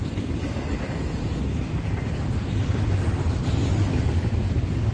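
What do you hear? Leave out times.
Double-stack intermodal freight cars rolling past.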